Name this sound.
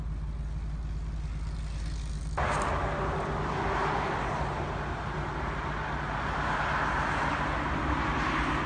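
car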